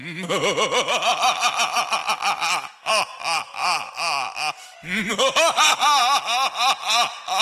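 A man laughing hard into a microphone over a PA, in long runs of rapid 'ha-ha-ha' pulses, about five a second, with the pitch swinging up and down. The laughter breaks off briefly twice and stops about seven seconds in, followed by a couple of sharp clicks.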